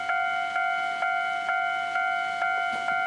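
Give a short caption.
A Kintetsu 12600 series and 30000 series electric limited express train passes over a level crossing, its wheels clicking over rail joints.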